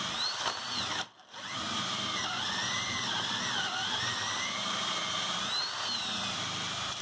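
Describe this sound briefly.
A 14.4-volt cordless drill running on a full nickel-cadmium battery pack, boring a 1-inch spade bit into oak over pine. The motor's whine rises and falls in pitch as the bit loads up and frees.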